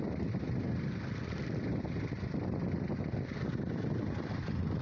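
A fishing boat's engine running steadily, with wind buffeting the microphone.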